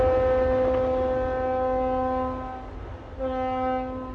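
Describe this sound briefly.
Ship's horn sounding at a sideways ship launch.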